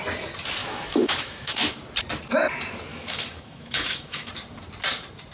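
Camera tripod being set up: a series of separate sharp clicks, knocks and rattles as its legs are pulled out and locked and the tripod is raised and handled.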